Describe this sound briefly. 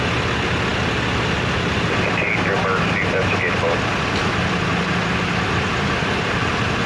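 Ambulance engines idling steadily with a low hum.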